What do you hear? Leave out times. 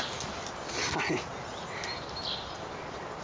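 A quiet forest background with faint bird chirps.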